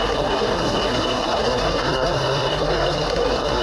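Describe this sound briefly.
Racing go-kart engine heard on board at speed.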